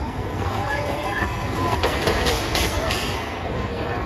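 Woodstock Express junior roller coaster train rolling along its steel track, with a steady rumble and a burst of clattering about two to three seconds in as it nears. Distant voices of riders and guests are heard underneath.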